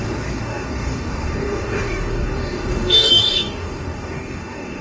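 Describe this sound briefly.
Road traffic rumbling steadily.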